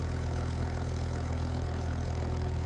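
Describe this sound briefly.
Diesel engine of a SealMaster SP 300 Dual sealcoating machine running steadily while the machine drives and turns.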